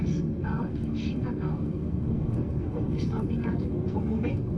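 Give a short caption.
Steady low rumble of a moving JR East E657-series limited express train, heard from inside the passenger car, with people talking over it throughout.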